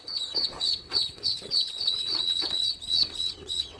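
A group of ducklings and chicks peeping: short, high calls in a rapid run, several a second, with many birds overlapping.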